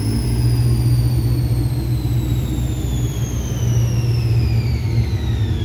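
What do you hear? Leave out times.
Supercharged Chevy SS LS3 V8 on a chassis dyno coasting down after a pull.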